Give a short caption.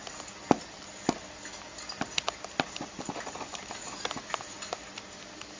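Irregular knocks and clicks from a rural sound-ambiance track on a model railway layout, over a faint steady hiss.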